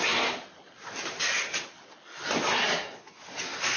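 A man's breathing as he performs karate movements: about four quick, unpitched breaths a second or so apart, in as he starts to move and out as he releases, with the swish of his karate gi.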